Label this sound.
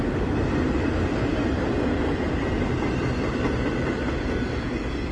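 freight train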